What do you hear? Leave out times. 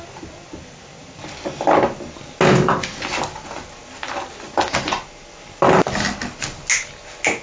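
Kitchen knife cutting small potatoes on a wooden cutting board: sharp, irregular knocks of the blade against the board, in small clusters with pauses between them.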